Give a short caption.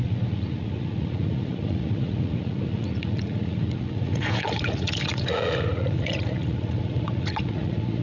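Hands squelching and splashing in wet mud and shallow water while digging into an eel burrow.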